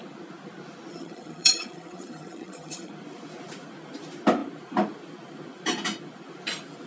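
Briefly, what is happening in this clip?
A utensil clinking and knocking on a ceramic plate as cooked pasta shells are served onto it: a handful of separate sharp clinks, the later ones duller knocks.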